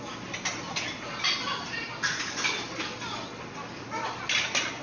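Iron weight plates clinking and clanking on a loaded barbell as it is lifted and lowered, in a string of sharp metallic knocks.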